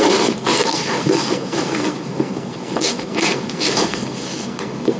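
A pocketknife cutting open a package, with irregular scraping, clicks and crinkling as the blade works through the tape and wrapping.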